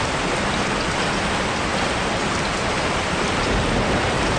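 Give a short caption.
Steady, loud rainfall: an even, unbroken hiss of rain falling on surfaces.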